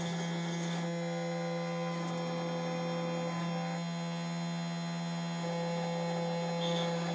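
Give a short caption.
Pocket NC desktop CNC mill running while machining an aluminium part: a steady low spindle hum.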